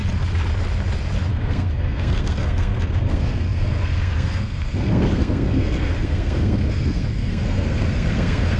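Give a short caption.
Steady, loud wind rush and low rumble on a handlebar-mounted camera's microphone as a mountain bike rolls fast down a dry dirt trail, with the tyres and bike rattling over the ground underneath.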